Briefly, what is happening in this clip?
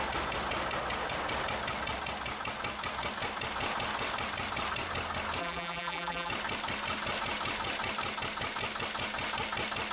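Bamfords Z2 single-cylinder direct-injection diesel stationary engine running steadily, each firing stroke a sharp, regular knock.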